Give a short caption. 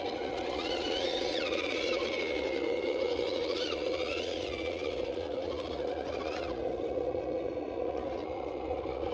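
Electric motor and gearbox of a 1/12-scale RC KrAZ 260 six-wheel truck whining steadily as it drives through water, with a higher whine that rises and falls as the throttle changes.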